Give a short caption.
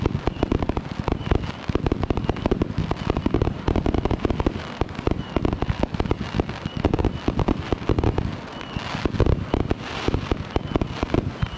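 Fireworks firing in a continuous rapid barrage of bangs, pops and crackles as shells are launched from ground tubes and burst overhead.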